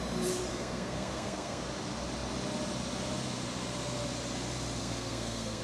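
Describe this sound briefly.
Heavy trucks loaded with sugarcane driving past through a bend, their diesel engines running with steady engine and tyre noise.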